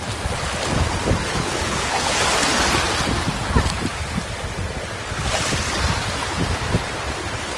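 Shallow ocean surf washing in and out, swelling twice into a louder hissing wash, with wind rumbling on the microphone.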